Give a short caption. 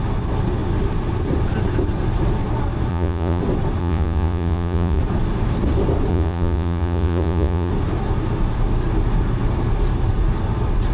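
Chiba Urban Monorail car in motion, heard from inside the cabin: a steady, loud rumble and rush from the suspended monorail's rubber-tyred running gear.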